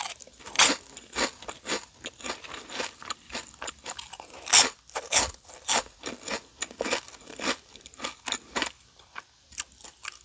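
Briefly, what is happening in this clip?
Close-miked eating sounds: crisp, crackling bites and chewing of fried seaweed chips (gim-bugak), mixed with softer chewing of fried rice.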